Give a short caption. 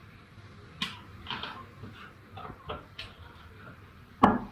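Metal spoon scraping and tapping the inside of a stainless steel bowl as thick cake batter is poured out, in scattered short clinks and scrapes.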